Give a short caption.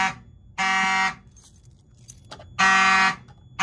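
Several fire alarm mechanical horns sounding together with a harsh buzz, in the temporal-3 evacuation pattern.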